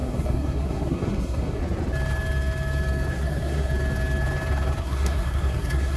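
A-Star helicopter in flight heard from inside its cabin: a loud, steady low drone of the rotor and engine. About one and a half seconds in, a steady whine of several tones joins it.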